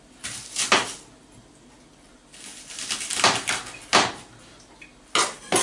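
Kitchen knife cutting through vegetables onto a chopping board, in short crisp strokes: two near the start, a run of several in the middle, and two close together near the end.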